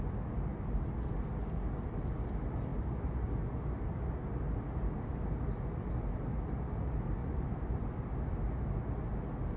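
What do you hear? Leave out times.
Steady cabin noise inside an Airbus A320 airliner in descent: an even, low rush of airflow and jet engine noise, without changes.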